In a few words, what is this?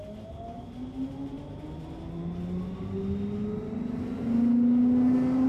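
tram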